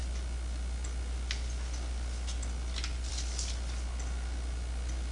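3D-printed plastic pendulum wall clock with a deadbeat escapement ticking faintly, a light click roughly every half second to second. A steady low hum runs underneath.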